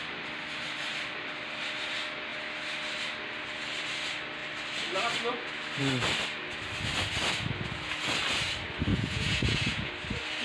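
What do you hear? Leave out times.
Handheld disinfectant fogger hissing steadily as it sprays thick fog.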